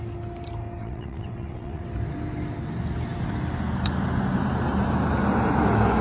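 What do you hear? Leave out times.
A road vehicle passing close by.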